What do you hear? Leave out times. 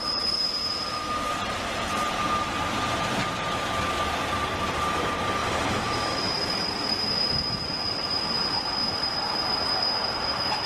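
Diesel multiple unit approaching and running past along the platform, its rumble growing steadily louder.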